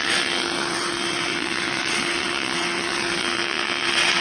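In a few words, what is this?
hair dryer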